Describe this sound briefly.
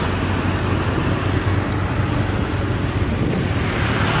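Traffic on a steep uphill grade.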